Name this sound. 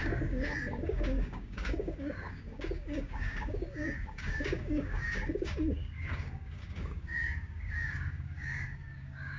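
pigeon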